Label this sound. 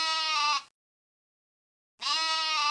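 goat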